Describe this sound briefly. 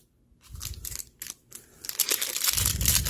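Foil wrapper of a Yu-Gi-Oh! Speed Duel booster pack crinkling and tearing open in the hands.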